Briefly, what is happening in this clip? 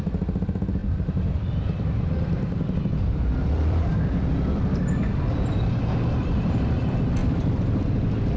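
Yamaha sport motorcycle's engine running while riding through traffic.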